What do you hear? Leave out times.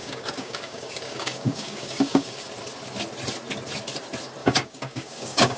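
Washing up at a stainless steel kitchen sink: tap water running while a pan is rinsed and scrubbed, with scattered knocks and clatter against the sink. The sound breaks off abruptly a few times.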